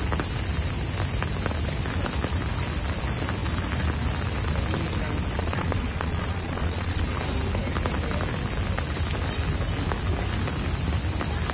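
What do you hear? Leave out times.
Steady high-pitched drone of an insect chorus, unbroken throughout, with faint scattered ticks.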